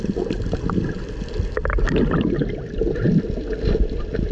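Muffled underwater water noise around a camera: a dense, irregular gurgling rumble of bubbles and water movement, with a few sharp clicks about two seconds in and again near the end.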